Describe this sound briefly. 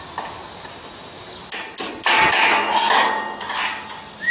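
Sharp metallic knocks and clanks of work on the steel frame of a shed roof.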